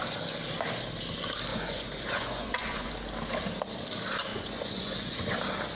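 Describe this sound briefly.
Metal spoon stirring pork rib pieces in an aluminium pot, with irregular scrapes and clinks against the pot over a steady background hiss.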